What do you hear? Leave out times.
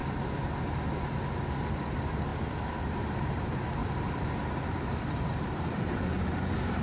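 Diesel engines of idling fire apparatus rumbling steadily.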